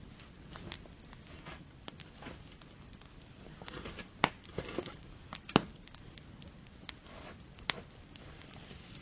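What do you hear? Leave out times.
Irregular light knocks and taps with some rustling, as of things being handled; a few sharper knocks stand out.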